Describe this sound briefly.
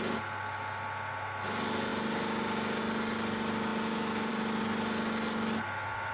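Bench polishing motor running with a steady hum while a Benchmade Mini Griptilian knife blade is pressed against the spinning buffing wheel, polishing its bevels to a mirror. The hissing rub of steel on the wheel comes in three passes with short pauses between them.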